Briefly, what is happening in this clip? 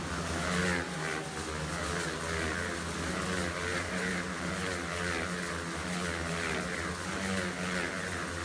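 Four motorcycles circling inside a steel-mesh globe of death, their engines running together as one continuous, overlapping drone.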